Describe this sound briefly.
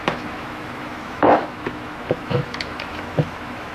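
Handling noises: a plastic bag and packet rustle and knock against a benchtop in short, scattered bursts.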